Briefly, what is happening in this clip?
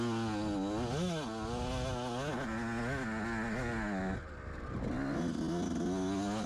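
Enduro dirt bike engine revving hard, its pitch rising and falling again and again with the throttle.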